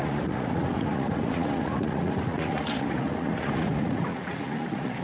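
A boat's engine running steadily with a low, even hum, with wind on the microphone and a few light knocks. The hum drops slightly about four seconds in.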